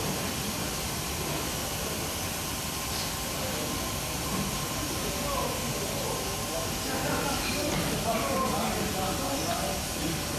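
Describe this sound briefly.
Steady hiss and hum of running process equipment, with faint voices in the background and a few short clicks of handling.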